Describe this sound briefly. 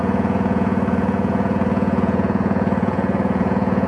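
Small boat's engine running steadily at a constant pitch as the boat motors along a creek.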